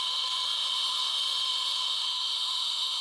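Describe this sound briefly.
Compressed air rushing through the nozzle of a P.A. Hilton F780 nozzle performance test unit: a loud, steady high hiss with a faint whistling tone in it. The chamber pressure control valve has been closed to hold the back pressure at 100, with the supply at 600.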